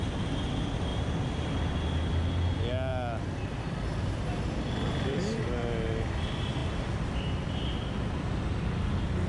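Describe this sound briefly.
A motorcycle idling at a standstill, with the steady rumble of street traffic around it. Short snatches of voices come through a few times.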